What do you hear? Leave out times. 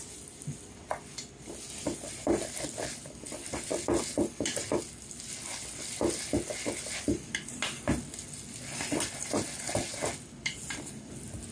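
Sauce-dressed noodles being tossed and mixed with wooden chopsticks in a large stainless steel bowl: soft wet squishes and irregular light clicks and knocks of the chopsticks against the bowl.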